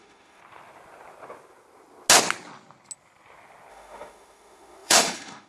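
Two pistol shots about three seconds apart, each a sharp crack that trails off briefly; the tail of a shot fired just before is fading at the start.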